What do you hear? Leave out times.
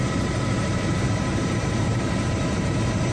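Helicopter in flight heard from inside the cabin: a steady low drone of rotor and engine, with a few steady whining tones over it.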